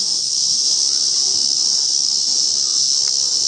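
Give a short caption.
Chorus of cicadas: a steady, unbroken high-pitched buzz.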